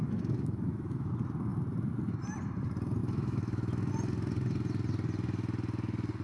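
Small engine running steadily at a constant idle, a low even hum that cuts off suddenly near the end.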